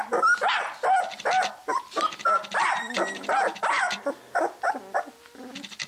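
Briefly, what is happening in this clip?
A litter of two-week-old Tibetan Mastiff puppies crying, many short high whines and squeals overlapping one another.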